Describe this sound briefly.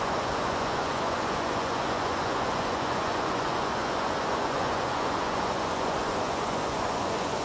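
Gullfoss, the large two-tiered waterfall on the Hvítá river, giving a steady, even rush of falling water with no breaks.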